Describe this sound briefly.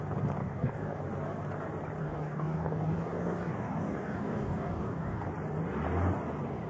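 Toyota Land Cruiser V8 engine running at low speed on a rough stony track, its note rising and falling a little, with gravel crunching under the tyres and wind on the microphone.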